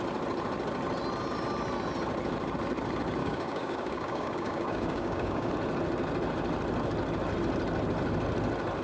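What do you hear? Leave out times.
A boat's engine running steadily at an unchanging pace, loud and close, as heard from on board the moving boat.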